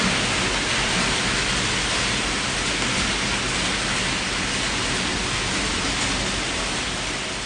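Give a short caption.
Model trains running on a layout.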